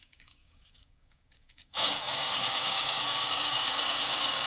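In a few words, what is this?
drill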